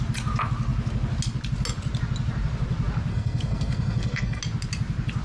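A small engine running steadily at idle, a rapid even low throb, with scattered light clicks and taps over it.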